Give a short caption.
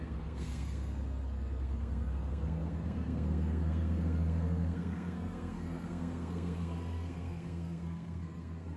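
Diesel engines of a Chiltern Railways multiple-unit train rumbling steadily at the platform.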